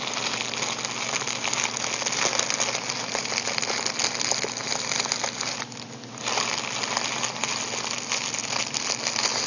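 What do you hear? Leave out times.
Fingers rubbing and crinkling a sheet of tissue paper, a faint continuous rustle broken by about five short pauses.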